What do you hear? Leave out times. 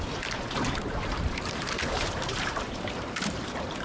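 Water slapping irregularly against the hull of a small boat at sea, over a steady wash of wind and waves on the microphone.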